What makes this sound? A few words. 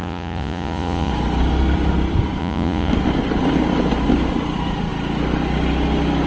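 motorcycle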